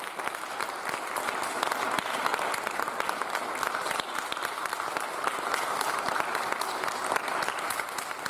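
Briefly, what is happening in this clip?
Sustained audience applause, many hands clapping at a steady level.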